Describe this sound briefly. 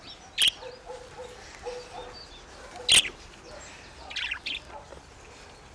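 Caged budgerigars chirping and chattering in short, sharp calls.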